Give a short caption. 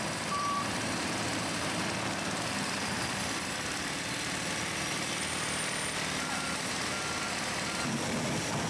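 Heavy construction machinery, including a Case skid steer loader and a street sweeper truck, running steadily.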